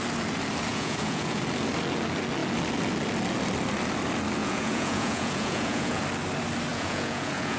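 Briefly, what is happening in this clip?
A pack of quarter midget race cars running laps on a dirt oval, their small engines making a steady, loud drone with no break.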